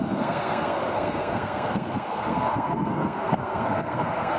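Boeing 737-800's CFM56 jet engines running at taxi power as the airliner rolls past: a steady rushing jet noise.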